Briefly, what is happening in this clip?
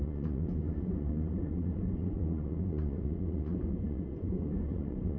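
Stockholm metro train running, heard from inside the carriage: a steady low rumble of wheels on rail with faint high tones and scattered clicks.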